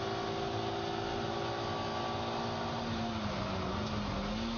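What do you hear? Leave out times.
Toyota MR2 Roadster's 1.8-litre four-cylinder race engine running hard at high revs, heard from inside the cabin over steady road and wind noise.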